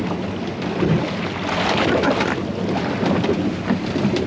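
Wind buffeting the microphone and water sloshing against the hull of a small fishing boat at sea, with a louder burst of noise about two seconds in.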